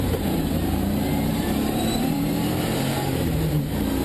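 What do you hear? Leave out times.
1989 BMW 325i's M20B25 inline-six, with a Spec E30 exhaust and aftermarket muffler, heard from inside the gutted cabin accelerating hard onto the track. The revs climb in long pulls, broken by gear changes a few times.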